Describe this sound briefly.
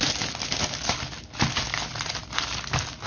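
Clear plastic packaging crinkling and rustling as it is handled, with many small sharp clicks and taps throughout.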